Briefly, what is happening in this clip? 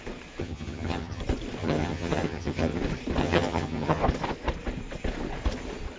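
Mountain bike riding down a rocky technical trail: tyres rolling over rock with a constant, uneven run of knocks and rattles from the bike.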